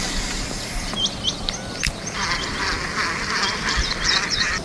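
Repeated short animal calls, high chirps throughout. A sharp click comes about two seconds in, followed by a steady rattling whir as a baitcasting reel winds in a lure until near the end.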